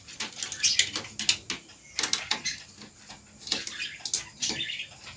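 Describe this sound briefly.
Small screwdriver working screws out of a satellite receiver's power supply board and metal chassis.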